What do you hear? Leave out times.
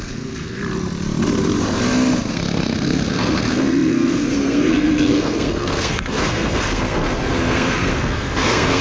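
Yamaha motocross bike's engine, heard from the rider's own bike, revving up and down repeatedly as the throttle opens and closes and the gears change, with heavy wind rumble on the camera microphone.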